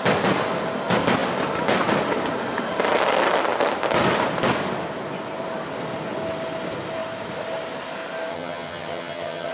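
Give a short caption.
Fireworks bursting.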